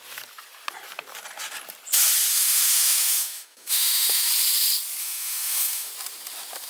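Granulated sugar pouring through a paper funnel into a glass bottle, a loud steady hiss that starts about two seconds in, breaks off briefly, then runs on for another second or so before fading. Light small clicks and rustles come before it.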